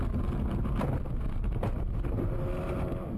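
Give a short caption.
Loud, harsh in-car road and engine noise recorded by a car's dashcam.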